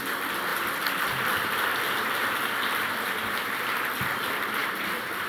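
Audience applauding, a steady patter of many hands clapping that starts abruptly as the speaker finishes.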